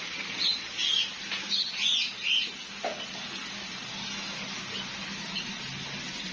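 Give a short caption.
Several aviary birds chirping and calling in quick runs of short, high notes, over a steady rush of running water.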